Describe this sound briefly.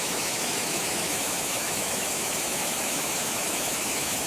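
Floodwater rushing and churning as it spills across a road in foaming rapids: a steady, loud rushing that shifts a little in tone several times.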